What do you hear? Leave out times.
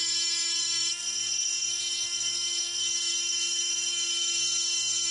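Simplex 4002 fire alarm panel's trouble buzzer giving a loud, steady buzz. It signals a signal-circuit trouble caused by the horn strobe wire just disconnected.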